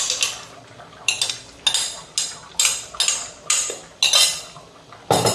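A spoon scraping cooked beans out of a container into a pot: about ten quick scraping strokes, roughly two a second, with a heavier knock near the end.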